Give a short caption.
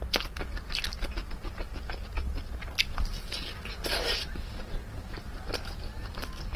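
Close-miked biting and chewing of a sauce-coated chicken drumstick: irregular bites and wet chewing sounds, with an occasional crunch.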